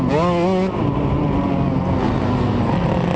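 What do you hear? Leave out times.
Dirt bike engine, heard from the rider's helmet camera, revving through the gears on a motocross track.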